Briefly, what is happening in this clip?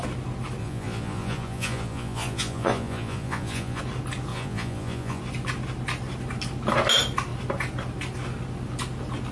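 Spoons and chopsticks clinking against bowls and a metal stew pot during a meal: scattered sharp clinks, the two loudest late on, over a steady low hum.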